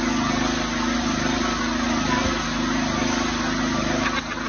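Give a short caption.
Small petrol engine of a concrete power trowel running steadily at a constant speed.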